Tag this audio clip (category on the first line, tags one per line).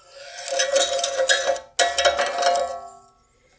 Sound effects > Other mechanisms, engines, machines
Foley
Perc